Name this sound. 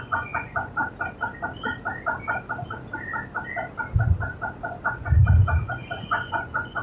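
chicken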